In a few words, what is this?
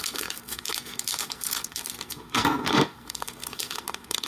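plastic bag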